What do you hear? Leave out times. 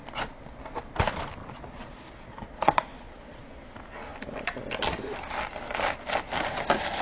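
Trading-card packs in their wrappers being taken out of a cardboard hobby box and stacked on a table.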